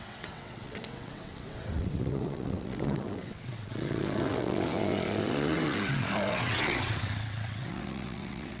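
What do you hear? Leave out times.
Off-road motorcycle engines revving, rising and falling in pitch over and over as the throttle is worked.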